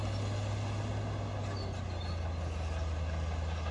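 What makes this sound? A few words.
diesel engine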